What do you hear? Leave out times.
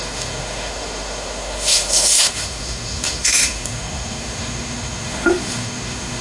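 Crickets chirping steadily in a fast, even pulse. A few sharp knocks and clatters break in.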